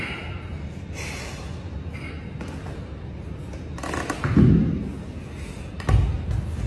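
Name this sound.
dumbbell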